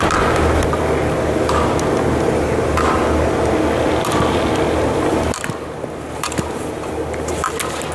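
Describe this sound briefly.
Skis scraping on snow as slalom racers turn through the gates, with irregular sharp clacks as gates are struck.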